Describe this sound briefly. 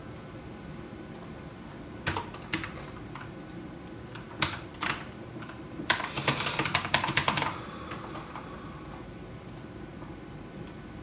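Typing on a computer keyboard: scattered single keystrokes.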